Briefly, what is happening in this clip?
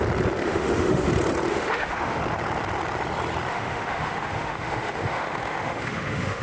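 Honda Dio scooter's engine running steadily while riding, with road and wind noise.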